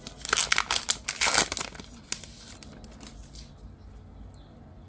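A baseball card pack wrapper torn open and crinkled by hand, a dense crackling for about the first two seconds that then drops to faint rustling as the cards are handled.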